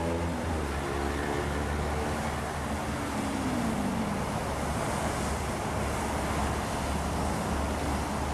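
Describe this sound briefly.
Steady road-traffic noise.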